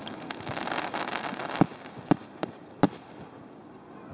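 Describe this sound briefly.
Aerial fireworks shells bursting in a display.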